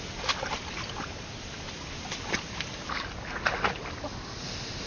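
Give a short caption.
Shallow muddy water splashing and sloshing in short, irregular bursts as someone wades through it among tall grass, over a steady outdoor hiss.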